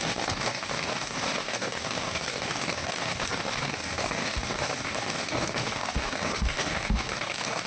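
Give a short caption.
Steady rain falling on surfaces, a continuous hiss full of small drop ticks.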